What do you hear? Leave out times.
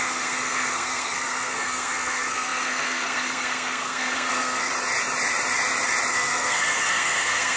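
Hand-held blow dryer running, a steady rush of air with a constant whine, blowing on a wet dog's coat.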